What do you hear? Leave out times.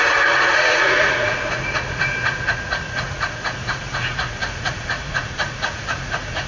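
Nickel Plate Road 765, a 2-8-4 Berkshire steam locomotive, approaching on a straight track.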